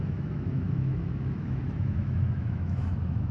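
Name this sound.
kitten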